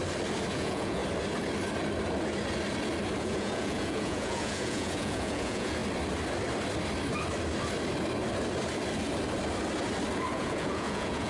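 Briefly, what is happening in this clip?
Freight train cars (covered hoppers and tank cars) rolling past close by: a steady, loud noise of steel wheels on the rails, with regular clicks as the wheels pass over rail joints.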